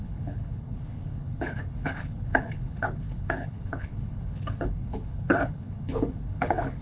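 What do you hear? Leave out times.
A wooden spoon stirring spaghetti through a thick sauce in a metal pot: irregular knocks and scrapes against the pot's sides and bottom, over a steady low hum.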